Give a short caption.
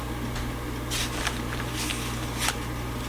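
Plastic zip-top bag of flour and cornmeal crinkling and rustling in scattered short crackles as crappie fillets are worked in it and pulled out, over a steady low electrical hum.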